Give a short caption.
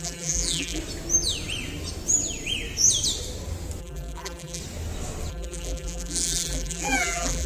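Stray cat meowing on and off, each call falling in pitch.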